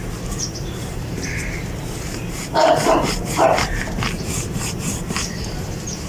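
A dog barking twice in the background, a little over two and a half seconds in, the barks just under a second apart.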